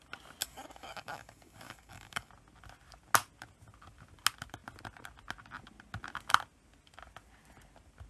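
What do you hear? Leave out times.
Sony RMT2100 remote control's plastic case being worked open by hand.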